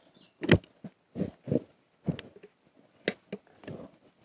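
Metal clicks and knocks from a 12-bore shotgun being handled and loaded, about seven sharp separate sounds, the sharpest under a second in.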